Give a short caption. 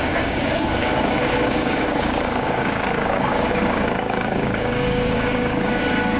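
Eurocopter EC135 T2+ (Airbus H135) twin-turbine helicopter running with its rotor turning on the pad, a high turbine whine over the rotor.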